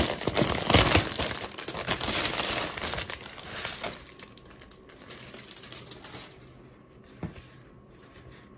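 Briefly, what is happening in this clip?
Clear plastic packaging bag crinkling and crackling as it is handled and opened by hand.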